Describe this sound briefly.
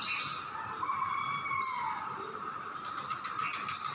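Crows cawing and small birds chirping in the background, as scattered short calls throughout, over a steady high-pitched hum.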